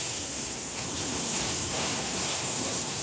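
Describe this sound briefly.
Automatic bottle filling and foil sealing line running: steady machine noise dominated by a loud high hiss over a low rumble, with a few faint knocks.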